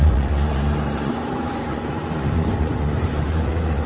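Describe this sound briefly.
Ski-Doo Expedition snowmobile's three-cylinder four-stroke 900 ACE engine running at cruising speed under the rider.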